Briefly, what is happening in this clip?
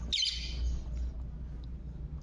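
Parakeet calling over and over.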